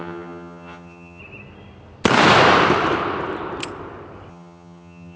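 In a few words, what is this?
revolver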